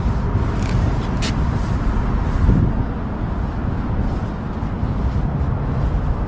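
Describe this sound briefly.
A steady low rumble throughout, with faint brushing strokes of a tire-dressing applicator on a truck tire's rubber sidewall.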